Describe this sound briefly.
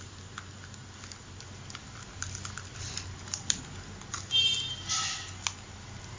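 Light clicking and crinkling of small plastic bottle caps and a toothpick being handled, over a faint steady hum.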